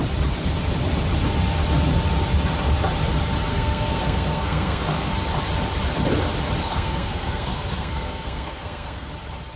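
Barley pouring from a tipping trailer into a concrete grain pit: a steady rushing hiss of grain over a low machine rumble, with a faint steady whine from about one and a half seconds in. The sound fades away over the last couple of seconds.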